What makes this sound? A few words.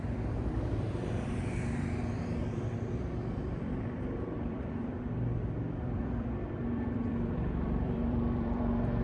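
traffic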